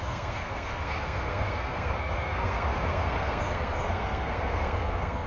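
Jet engines of a four-engined airliner running with a heavy low rumble as it touches down on the runway, a thin steady whine joining about half a second in. The sound cuts off abruptly at the end.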